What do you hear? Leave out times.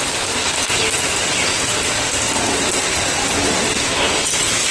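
Hot oil sizzling steadily in a pan as batter-coated potato tikkis deep-fry.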